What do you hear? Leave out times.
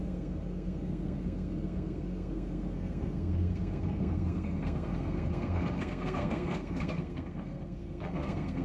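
Heavy construction machinery running steadily, with repeated clanks and scrapes throughout.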